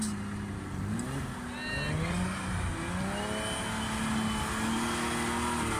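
Unimog 404 S trial truck's engine pulling under load up a steep dirt slope. Its revs sag about a second in, rise over the next couple of seconds, then hold steady at a higher pitch.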